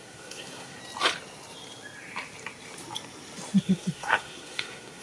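Macaques drinking from a muddy puddle: a few faint, scattered mouth clicks and slurps, with three short low sounds in quick succession about two-thirds of the way in.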